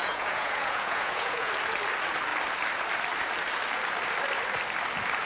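Theatre audience applauding steadily after a comedy punchline.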